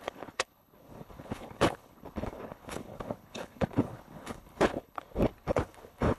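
Winter boot stamping on empty metal cans to crush them flat: sharp crunching impacts, three loud ones a few seconds apart with smaller clicks and taps between.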